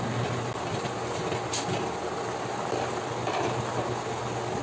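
Chicken broth boiling in a pot under a glass lid, with a steady low hum. About three seconds in, there is a sharp clink as the glass lid is lifted off the pot, and a smaller clatter half a second later.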